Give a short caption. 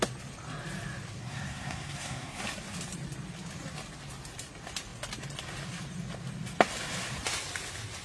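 Papaya leaves rustling and brushing, with a few sharp snaps and knocks, as ripe papayas are picked from the tree by hand.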